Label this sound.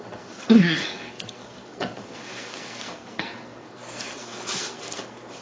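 packing material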